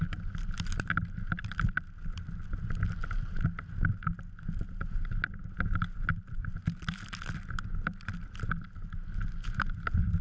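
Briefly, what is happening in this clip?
Drift trike rolling and sliding over snow: a continuous rumble broken by frequent knocks and clatters from bumps, with a steady thin whine running under it.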